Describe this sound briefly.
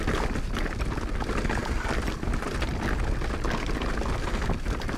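Mountain bike riding fast down a rocky trail: wind rushing over the camera microphone, tyres on loose stones and the bike rattling, with many sharp knocks.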